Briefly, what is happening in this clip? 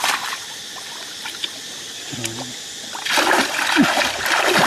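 Hands sloshing and splashing through shallow muddy water while groping for fish, in irregular bursts with quieter pauses between.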